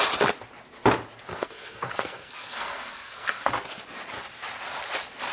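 A blue paper shop towel torn from its roll, then paper rustling and rubbing as a brake part is wiped clean, with a sharp knock about a second in and a few small clicks.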